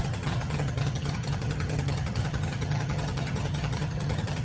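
Harley-Davidson Sportster Seventy-Two's air-cooled 1200 cc V-twin idling steadily, with a deep, even pulse of firing strokes.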